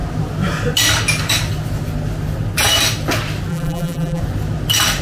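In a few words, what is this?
dishes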